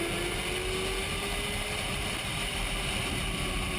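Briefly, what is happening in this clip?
Onboard sound of a racing sport motorcycle's engine, its pitch climbing and dropping again and again as the bike accelerates and slows through the corners. A steady rush of wind noise runs underneath.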